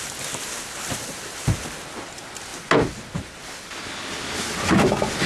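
A few short knocks and thumps over a faint background hiss. The sharpest and loudest comes about three seconds in, and a heavier thump with some rustling after it comes near the end.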